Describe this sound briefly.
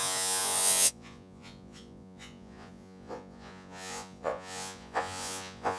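Hand tool rasping along a wooden bow stave in long, even strokes as the limbs are shaped down. After a cut come shorter filing strokes at the bench, with two louder scrapes later on.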